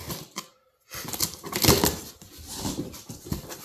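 A man's heavy, noisy breathing and sniffing through a stuffy nose in uneven bursts, mixed with cardboard box flaps being handled and pulled open. The sound drops out briefly about a second in.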